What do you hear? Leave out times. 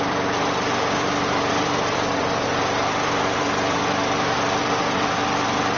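Weed Eater push mower's small four-stroke engine running at a steady speed, warming up with fresh gas in the tank.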